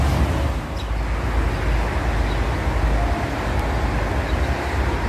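Steady outdoor rushing noise with a deep rumble underneath, even throughout, with no distinct events.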